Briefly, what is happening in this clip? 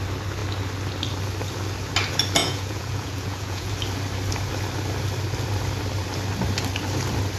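Potato sticks frying in hot oil in a pan, a steady crackling sizzle.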